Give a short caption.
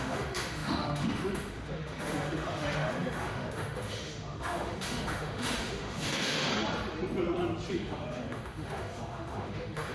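Table tennis ball being struck back and forth in rallies: quick sharp ticks of the ball off the paddles and its bounces on the table, with short pauses between points.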